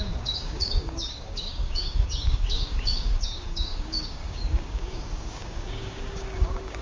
Soundscapes > Nature
German Woods Spring
Birds singing on the Mauerweg, Berlin, Germany. Recorded with a phone.